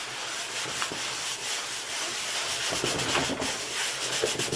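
Paper towel rubbing and scrubbing as a gloved hand wipes up after ink priming, a faint continuous scratchy rustle with small clicks and scrapes in the second half.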